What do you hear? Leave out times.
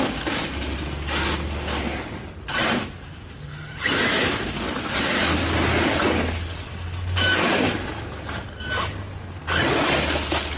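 HPI Savage XL Flux electric RC monster truck.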